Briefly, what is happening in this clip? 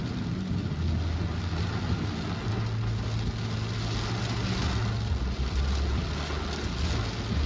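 Heavy rain beating on a car's roof and windshield, heard from inside the cabin of a moving car.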